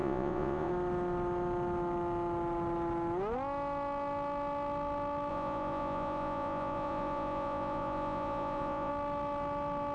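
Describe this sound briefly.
Electric motor and propeller of a Hawk Sky RC plane whining at a steady pitch, heard close up from the plane's onboard camera.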